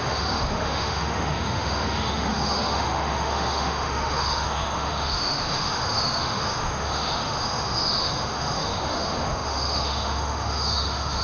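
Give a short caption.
Insects chirping steadily in rapid, even pulses.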